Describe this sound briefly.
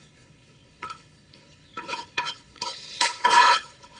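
Metal utensil knocking and scraping against a frying pan to get the last of a stir-fried topping out.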